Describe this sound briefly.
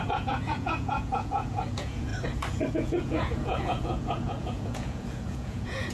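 Indistinct voices in several short stretches over a steady low hum.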